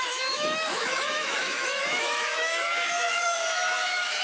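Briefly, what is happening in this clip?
Several 1/8-scale nitro on-road RC race cars running at high revs, their small two-stroke glow engines making overlapping high whines. The pitches rise and fall over and over as the cars accelerate and lift off around the corners.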